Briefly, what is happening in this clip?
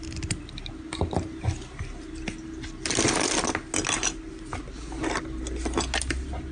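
Mechanical pencils being handled and put down among others on a desk: a few sharp clicks.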